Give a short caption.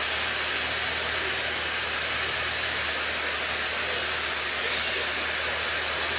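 Car idling in park, a steady whooshing hiss like a blower fan running over a low, even engine hum.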